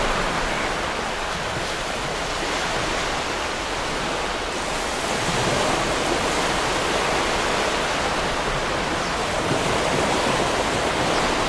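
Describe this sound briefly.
Ocean surf.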